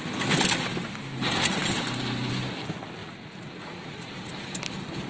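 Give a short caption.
1993 Ford Ranger's 3.0-litre Vulcan V6 pulling under acceleration, heard from inside the cab, with tyre noise on a dirt track.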